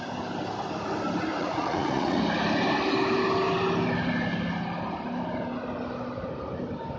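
MTZ tractor's diesel engine running steadily as the tractor drives past close by, growing louder to about halfway through and then fading as it moves away.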